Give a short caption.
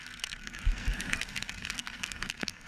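Heavy rain striking a GoPro Hero3's waterproof housing on a moving motorcycle: a dense crackle of drop impacts over a steady hiss of wind and wet-road spray.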